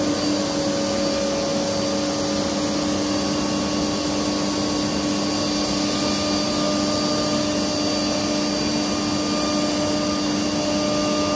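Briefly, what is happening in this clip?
Piranha ATC 1325 CNC router cutting MDF: a steady spindle whine of several held tones over the rushing noise of the cut and the dust extraction.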